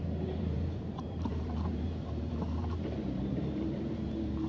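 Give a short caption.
A steady low rumble with faint voices.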